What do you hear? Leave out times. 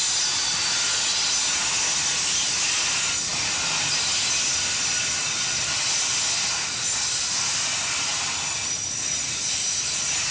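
Autorack freight cars rolling past on a curve, their wheels grinding against the rails in a loud, steady, high-pitched hiss.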